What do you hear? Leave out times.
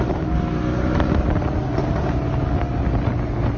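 Motorcycle engines running and revving in three short clips cut together.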